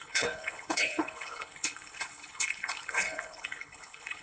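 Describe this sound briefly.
A steel spoon stirring and scraping in a steel pot, knocking against its sides so the pot rings.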